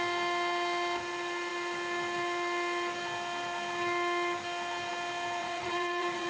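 CNC router spindle whining at a steady pitch while its bit carves a rotating acrylic cylinder, with the hiss of the cut underneath. The loudness dips slightly a few times as the cut changes.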